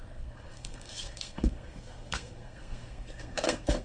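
Trading cards and plastic card holders being handled and set down on a table: a few light taps and knocks with brief rustles of plastic.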